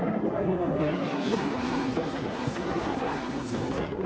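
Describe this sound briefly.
Heavy wind rushing and buffeting the microphone, with a steady rumbling roar, as from a camera riding a moving roller coaster.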